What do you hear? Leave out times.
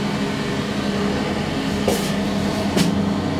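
A 2012 SMW traction elevator car travelling down a deep shaft, giving a steady hum of several pitched tones with a few clicks along the way.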